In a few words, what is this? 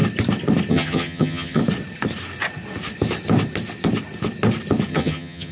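spoon and bowl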